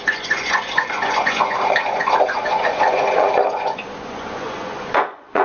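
Red wine glugging out of a glass bottle as it is poured into a wine glass, about four glugs a second, stopping about three and a half seconds in. Near the end come two sharp knocks as the bottle is set down on the glass tabletop.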